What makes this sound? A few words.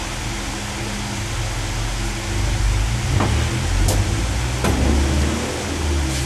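background rumble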